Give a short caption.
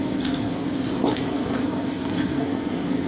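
Hand-eating from a stainless steel plate.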